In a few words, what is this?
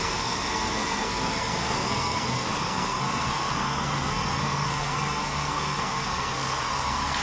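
machinery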